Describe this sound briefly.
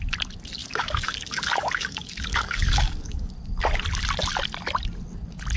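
Hands scooping and splashing in shallow river water, with water trickling and dripping back in bursts.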